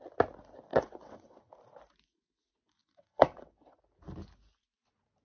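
Cellophane wrapper on a cardboard tea box being picked at by fingers, crinkling, with three sharp cracks and a short rustle; the wrapper is hard to get open.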